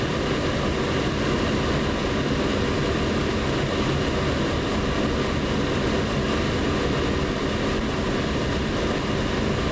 Ouistreham, France - Bunker Cloche 2
Through a hole of the "Bunker Cloche", Ouistreham, Normandy, France, Zoom H6
1 May 2016